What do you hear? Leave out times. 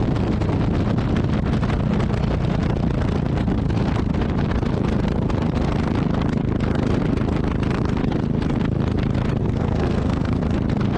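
Exhaust of a Yamaha XT660X's single-cylinder four-stroke engine running at a steady pace under way, picked up close to the exhaust, with wind rushing over the microphone.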